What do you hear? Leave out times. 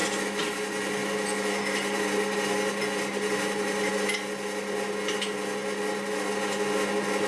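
Bench drill press motor running steadily while a 10 mm twist drill bit is fed by hand onto a drilled hole in metal bar, deburring its edge, with a few faint scraping ticks as the bit touches the metal.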